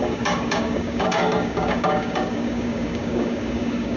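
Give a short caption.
Steady hum of a Blackstone griddle's air fryer fan running.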